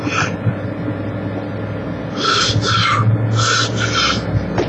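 A man breathing out hard through the nose and mouth in a run of gasps, starting about two seconds in, with a low voiced hum under them. One sharp click comes near the end.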